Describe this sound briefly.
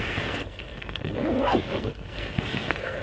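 Close, irregular rustling of nylon sleeping-bag and hammock fabric, with zipping, as a person shifts about and settles into a sleeping bag.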